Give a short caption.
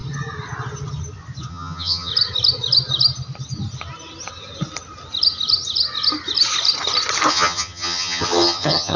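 Birds calling.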